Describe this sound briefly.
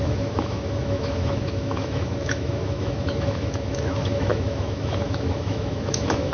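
Soft, sticky mouth sounds of eating a thick paste of Multani mitti (fuller's earth clay): scattered small wet clicks and smacks over a faint steady hum.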